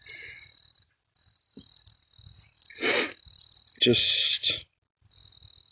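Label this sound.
insect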